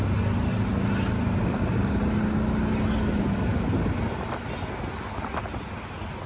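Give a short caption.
Ride in an open tuk-tuk through street traffic: a steady engine and road rumble with frequent short rattles.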